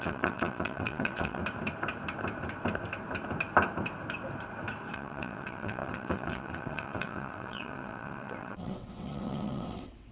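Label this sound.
dog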